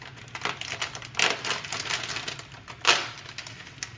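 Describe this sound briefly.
Vegetable prep: a chef's knife slicing onion on a bamboo cutting board, with irregular knocks of the blade on the wood. Between the cuts come the rustle and clatter of vegetables being handled.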